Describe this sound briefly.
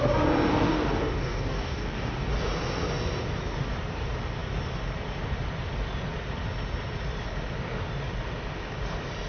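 Tail end of a CSX freight train rolling past and moving away down the track.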